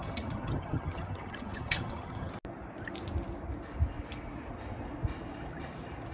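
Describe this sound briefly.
Water dripping and trickling through the small drain holes of a maple cutting board, landing on wood below as irregular ticks and patters.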